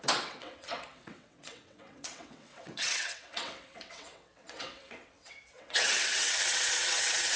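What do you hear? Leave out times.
Workshop tool work: scattered clicks and clanks of tools and parts.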